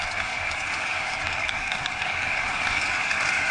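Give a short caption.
Steady rushing rumble of a dryland dog rig rolling fast over a dirt and leaf-litter forest trail, pulled by a team of four Siberian huskies.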